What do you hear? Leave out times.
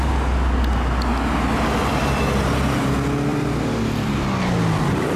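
Sports cars driving past, among them a Lexus LFA with its 4.8-litre V10, running close and loud.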